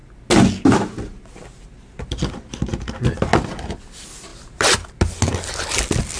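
Cardboard trading-card boxes being handled and set down on a table: a few separate knocks and thunks with softer handling noise between them.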